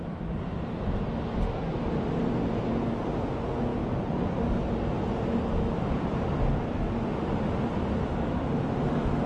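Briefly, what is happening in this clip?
Steady low hum and rumbling noise of riding along city sidewalks.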